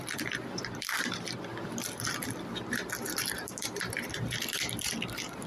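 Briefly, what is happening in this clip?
Crinkling and crackling of plastic wrapping and the clicks of plastic surprise-egg shells as Kinder Joy-style eggs are peeled open and handled, in irregular spells with quiet gaps between.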